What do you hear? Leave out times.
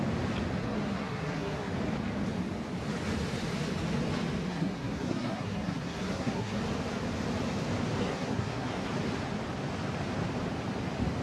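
Ocean surf breaking and washing over a rocky breakwall, with wind rumbling on the microphone.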